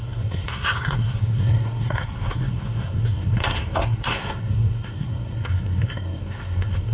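Scattered small clicks and rattles of cables and plastic connectors being handled inside a computer case, the loudest a sharp click about four seconds in, over a low steady hum.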